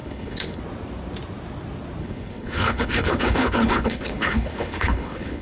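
A marking pen scratching in a quick run of short strokes as a dart line is drawn along a clear acrylic ruler on fabric, with a sharp click about half a second in and another just after the strokes stop.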